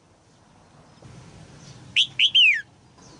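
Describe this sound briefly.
Red-whiskered bulbul calling over and over.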